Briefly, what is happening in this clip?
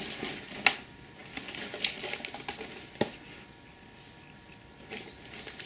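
A cardboard model kit box being handled and turned over in the hands: faint rustling and scuffing, with a few sharp taps.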